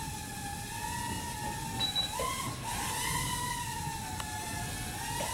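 Blade Pico QX nano quadcopter's four tiny motors and propellers whining in flight. The steady high hum wavers in pitch with the throttle, dipping and rising about two seconds in.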